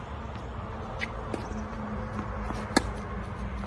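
A tennis ball struck hard by a racket once, about three seconds in, a short sharp crack, with a couple of fainter taps earlier, over a steady low outdoor background.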